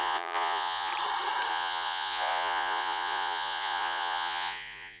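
Xhdata D-808 portable radio tuned to 11,570 kHz shortwave, playing a steady static hiss with a few faint ticks. The hiss fades out near the end.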